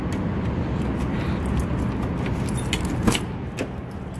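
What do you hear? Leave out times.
A bunch of keys jingling as a key is worked into a car's door lock.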